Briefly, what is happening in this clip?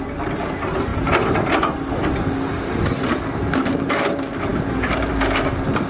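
Diesel engines of a Cat 320D excavator and a tipping dump truck running, with a steady hiss and many short knocks and clatters throughout.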